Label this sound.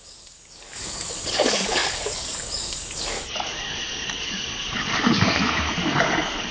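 fish splash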